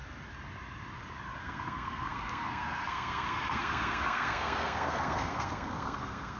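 An aircraft passing overhead: a broad rushing drone that builds up, peaks about two-thirds of the way through, then begins to fade, with a sweeping, wavering tone in it.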